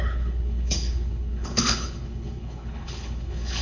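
A couple of light clicks of metal bar tools being handled, about a second in and a sharper one a little later, as cocktail strainers are picked up after shaking. A low steady hum runs underneath.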